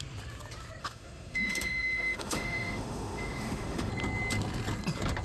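Toyota Vellfire's power sliding door running on its motor after the key-fob button is pressed, closing, with its warning buzzer sounding a string of long beeps at one steady pitch. A thump about five seconds in.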